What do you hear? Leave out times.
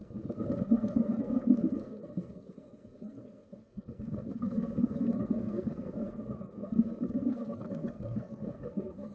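Scuba diver's regulator breathing heard underwater.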